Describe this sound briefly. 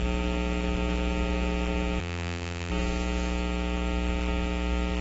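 Steady electrical mains hum from the sound system.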